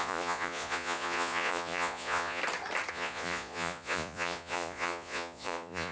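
An audience applauding: many hands clapping in a dense, uneven patter.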